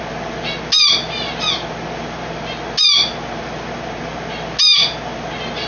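Finch calling: three loud, short calls about two seconds apart, with softer calls in between.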